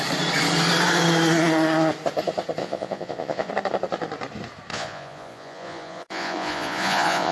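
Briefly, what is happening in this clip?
Rally cars passing one after another at full throttle: three loud passes of a high engine note, each dropping off after the car goes by into a rapid crackle. Abrupt cuts separate the passes.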